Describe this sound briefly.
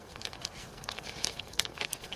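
Wood campfire crackling.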